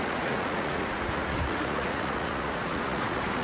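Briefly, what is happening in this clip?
Surf washing onto the beach with wind on the microphone: a steady rush.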